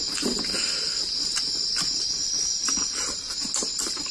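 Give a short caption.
Close-up hand-eating sounds: fingers squishing and mixing rice and fish on a plate, chewing and lip smacks, with a few sharp clicks. Behind them, a steady high trill of crickets.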